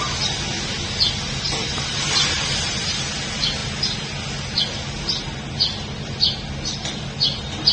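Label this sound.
bird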